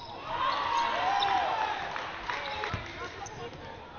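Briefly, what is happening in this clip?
Live basketball game sound in a gym: the ball bouncing on the hardwood, sneakers squeaking, and players and onlookers calling out, echoing in the large hall.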